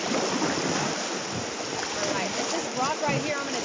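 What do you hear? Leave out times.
River water rushing over rocks around a raft in a shallow rapid.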